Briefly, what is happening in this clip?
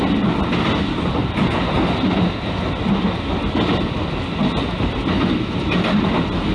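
Passenger train running, heard from inside the car.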